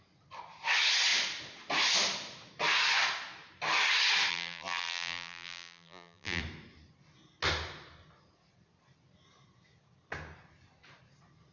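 A wallpaper smoothing tool rubbed over freshly hung textured wallpaper in five firm strokes about a second apart. A few short knocks follow, two close together and a fainter one later.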